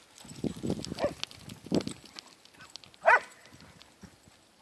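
Dogs at play: low, rough vocal sounds for the first two seconds, then one sharp bark a little past three seconds in.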